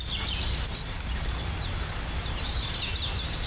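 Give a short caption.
Songbirds singing, with many overlapping chirps and fast trills, over a steady low rumble.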